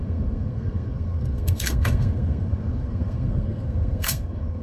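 Sharp metallic clicks from an AR-15's action being worked by hand, consistent with the rifle not cycling unsuppressed: a quick cluster of clicks about two seconds in and a single louder click near the end, over a steady low background rumble.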